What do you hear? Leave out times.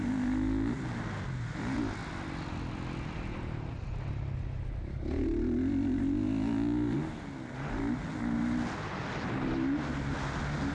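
Motocross dirt bike engine heard from on board, revving hard in several loud full-throttle stretches, the revs dropping back between them as the throttle eases off.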